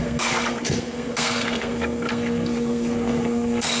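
A handful of sharp metal knocks and clanks as a steel part is set and shifted in a steel jig on a metal workbench, over a steady low machine hum.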